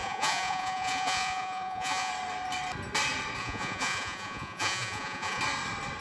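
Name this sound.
bell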